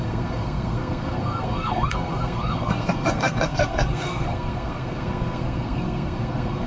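Distant police car siren: a fast warbling yelp for about a second, then a burst of rapid pulsed tones. Near the end it drops into a falling tone.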